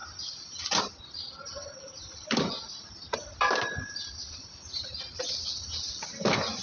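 A handful of sharp knocks and clunks as a portable electric pressure washer in a metal frame is handled, tilted and set back down on a concrete floor.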